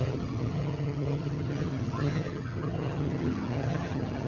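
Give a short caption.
Sea-Doo jet ski engine running under throttle as the craft is stood up nose-high, with a pulsing, wavering low hum.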